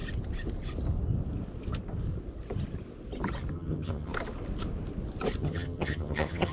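Water sloshing and splashing against a fishing kayak, with wind rumble on the microphone and scattered small knocks and splashes.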